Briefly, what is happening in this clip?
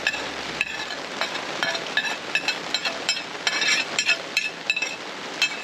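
Rain falling steadily.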